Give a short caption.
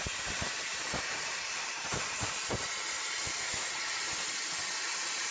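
TOPCNC portable CNC plasma cutter's torch cutting steel plate: a loud, steady hiss full of quick crackles.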